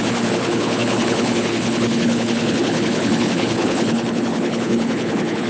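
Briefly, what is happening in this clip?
Large helicopter hovering low, its rotor and engines running loud and steady with a fast even beat.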